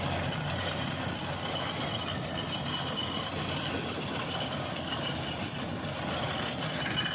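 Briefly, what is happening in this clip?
A tractor's diesel engine under load drives a ten-year-old rear-mounted rotavator through dry soil, making a loud, steady churning and clattering.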